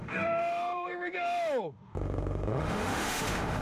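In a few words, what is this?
car engine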